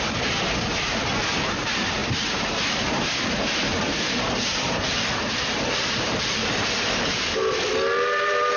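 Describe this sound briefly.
Steam locomotive working, with hissing, chuffing steam.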